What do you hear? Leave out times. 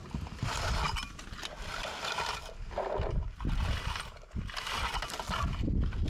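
Handheld blueberry picker raking through low blueberry bushes.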